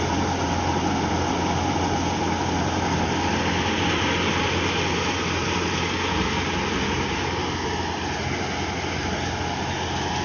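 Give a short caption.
Massey Ferguson 240 tractor's three-cylinder diesel running steadily under load, driving a belt-powered thresher that is threshing sesame plants. It makes one continuous mechanical drone that hardly changes.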